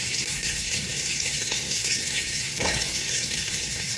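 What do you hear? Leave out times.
Rain pattering on a window pane: a steady hiss of many tiny drop taps.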